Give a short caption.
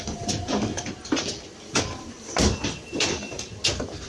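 Footsteps of several people climbing a station staircase with metal-edged steps.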